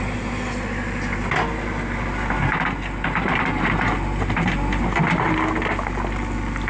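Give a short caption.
JCB 3DX backhoe loader's diesel engine running steadily under load while the backhoe bucket digs through stony soil, with sharp cracks and scrapes of rock and earth.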